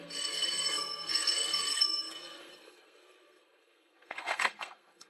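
Electric doorbell ringing in two rings of about a second each, the ring fading out over the next second. A short clatter follows about a second before the end.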